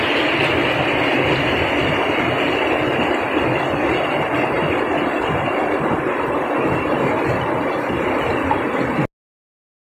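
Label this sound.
river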